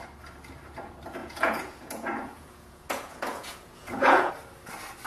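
Wooden sanding-disc table being dismounted from the arms of a combination belt-disc sander and lifted away: a series of short wooden knocks and scrapes.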